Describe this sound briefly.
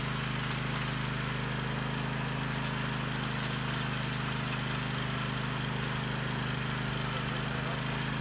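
Riding lawn mower engine running steadily at a constant speed while the mower drives along a path, a loud, even drone.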